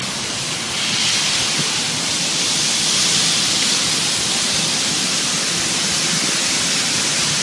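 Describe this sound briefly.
Steady outdoor background hiss with a faint low hum underneath and no distinct events.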